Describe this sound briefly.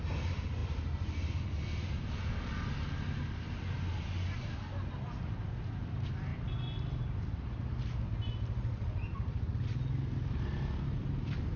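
Busy street ambience: motorbike engines running and passing over a steady low traffic rumble, with people's voices in the background.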